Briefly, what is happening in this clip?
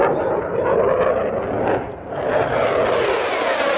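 Saab JAS-39C Gripen's single Volvo RM12 jet engine roaring through a low display pass.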